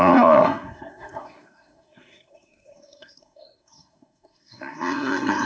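Zebu cattle mooing: one loud moo lasting about a second at the start, then a second, quieter and longer moo beginning about four and a half seconds in.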